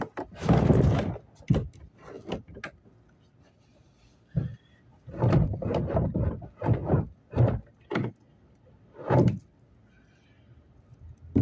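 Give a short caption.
Irregular rustling, scraping and knocking of a phone microphone being handled or rubbed against fabric, in uneven bursts with short sharp clicks between them.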